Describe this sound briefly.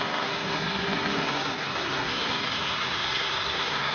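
Corded handheld electric double-cut shear running steadily as it slices through thin 3003 aluminum sheet.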